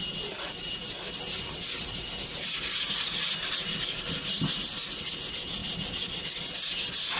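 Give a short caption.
A bare hand rubbing back and forth over a sanded gelcoat surface in quick, repeated strokes: the finish being hand-polished after fine wet sanding.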